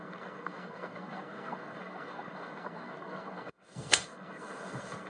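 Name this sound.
background noise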